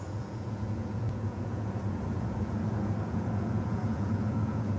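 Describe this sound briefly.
Electric-hauled Intercity passenger train pulling out of a station, heard on board.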